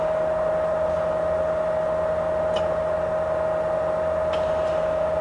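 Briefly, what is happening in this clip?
Ganesh GT-4480 heavy-duty engine lathe running, a steady machine whine over a low hum from its drive and gearing, with a few faint clicks.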